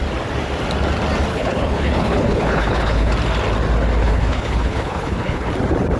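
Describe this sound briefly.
Wind rushing over a phone microphone carried on a moving bicycle: a steady low rumble.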